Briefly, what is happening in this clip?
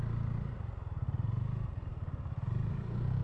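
KTM Duke 125's single-cylinder four-stroke engine running under way, heard with heavy wind noise.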